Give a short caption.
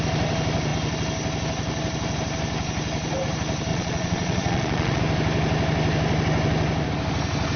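Band sawmill running with its blade cutting through a hard jamblang (Syzygium cumini) log, a steady machine drone with a high hiss.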